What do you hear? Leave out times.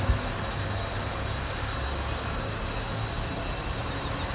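Boeing 767-300ER's GE CF6 turbofan engines running after start, a steady low rumble.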